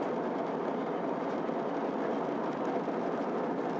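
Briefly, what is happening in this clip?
Steady cabin noise inside an Airbus A321-211 airliner in flight: the hum of its CFM56 turbofan engines mixed with rushing airflow, unchanging throughout.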